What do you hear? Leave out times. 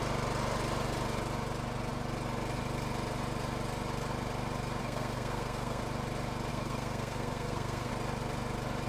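Small engine running steadily at a constant speed.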